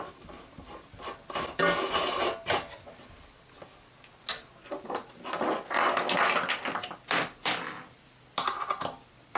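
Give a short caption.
Metal parts clinking, knocking and scraping as a homemade ER11 collet chuck is fitted onto a micro lathe's spindle.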